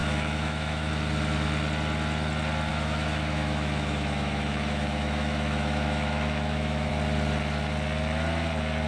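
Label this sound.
paramotor engine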